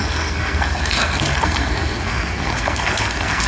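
Water lapping and trickling, over a steady low wind rumble, with a few faint scattered ticks.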